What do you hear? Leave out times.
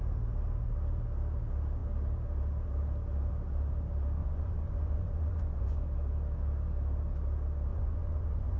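Caterpillar C15 diesel of a Peterbilt 389 running under load as the truck tows a container chassis at low speed: a deep, steady drone.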